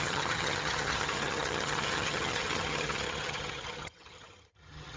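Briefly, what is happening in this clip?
Scania 144G 460's V8 diesel running steadily at a raised idle while the hooklift holds its tipped container of firewood.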